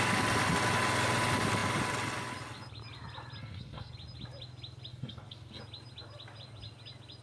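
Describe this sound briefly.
Motorbike engine running under heavy wind noise on the microphone while riding.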